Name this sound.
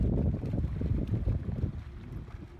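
wind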